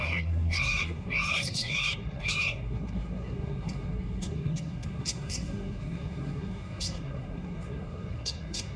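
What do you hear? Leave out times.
Indian ringneck parakeets calling.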